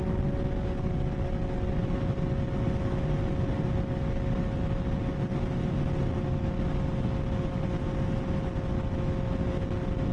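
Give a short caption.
2022 Yamaha XSR900's three-cylinder engine running loud through a Kelpi Custom Moto shorty exhaust while riding.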